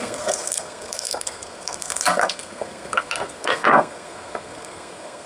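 Small hard parts being handled and knocked together: a scatter of irregular clicks, clatters and rustles, with the loudest knocks about three and a half seconds in, after which it stops.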